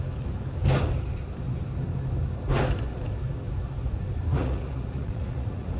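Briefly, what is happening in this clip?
Takao Tozan Railway cable car running downhill: a steady low rumble from the car on the rails.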